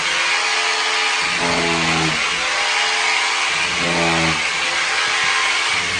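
Bosch corded hammer drill running steadily as it drills into a wall, with a lower hum that swells and fades about every two seconds.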